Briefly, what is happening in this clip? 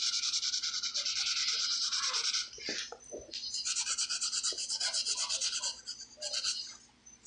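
Graphite pencil shading on paper.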